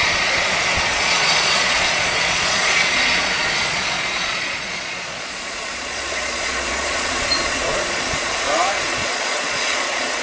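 Steady hiss of steam from Manning Wardle 2-6-2T No.190 Lyd, a narrow-gauge steam tank locomotive, dipping briefly about halfway through.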